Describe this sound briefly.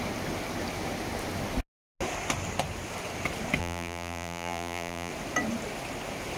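Steady rush of a fast river, with a few sharp metallic clicks and clanks from a wrench turning the jacking screws that pull the generator back to tension its V-belts.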